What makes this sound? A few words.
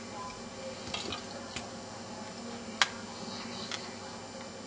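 pry tool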